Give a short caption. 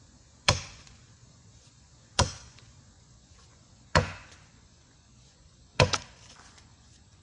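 A CRKT Woods Chogan tomahawk head on a curved cane-length handle chopping into a small standing dead, well-cured maple trunk.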